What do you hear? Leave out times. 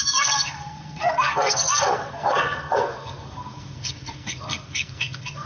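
A chihuahua yapping and a young goat bleating as they chase each other.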